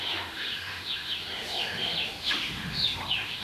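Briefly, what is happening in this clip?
A dense chorus of poultry birds chirping.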